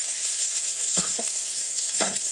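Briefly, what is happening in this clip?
Onion pieces sizzling in hot oil in a wok, the hiss starting suddenly as they drop in. A metal spoon stirs them, with frequent clicks and scrapes against the pan.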